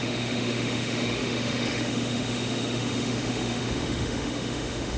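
Steady low mechanical hum with a faint high whine above it, unchanging throughout, with a little low rumble added near the end.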